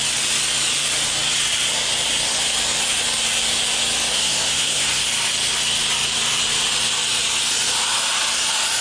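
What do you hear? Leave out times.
High-pressure water spray from a pressure-washer lance hitting steel framework: a continuous steady hiss.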